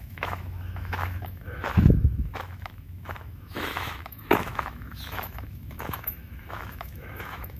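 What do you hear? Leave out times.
Footsteps of a person walking on a packed dirt forest trail, an uneven run of soft crunches and scuffs.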